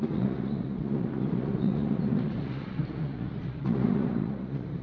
Ln., Wanda Rd., Wanhua Dist., Taipei City - Walk outside the school
Walk outside the school, alley, traffic sound